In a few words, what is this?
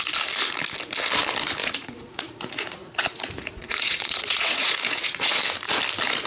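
foil wrapper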